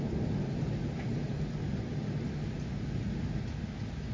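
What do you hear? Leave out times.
Steady rain with low rumbling thunder.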